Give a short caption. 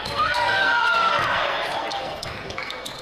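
Live gym sound of a basketball game: a ball dribbling on the hardwood court amid shouting voices from players and crowd.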